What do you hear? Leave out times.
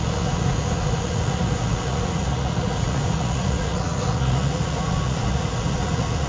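Steady blowing and fan whir from a bench hot-air rework station and a fume extractor running while a chip is desoldered.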